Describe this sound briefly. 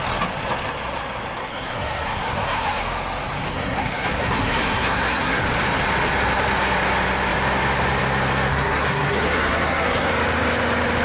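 Semi tractor-trailer's diesel engine pulling hard while its drive tyres spin on snow and ice. It comes in repeated bouts.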